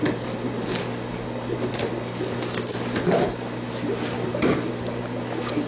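Pocket knife slitting packing tape on a cardboard shipping box, with short scratchy scrapes and rustles. Two louder sharp sounds come about three and four seconds in as the cardboard is cut and the flap is pulled open.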